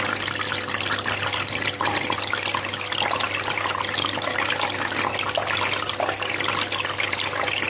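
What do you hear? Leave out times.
Steady trickling and bubbling of circulating water in a home aquarium, over a faint steady hum.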